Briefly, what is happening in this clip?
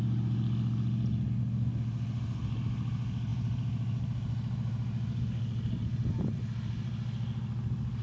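Engine of a full-track swamp buggy running as it drives across the marsh.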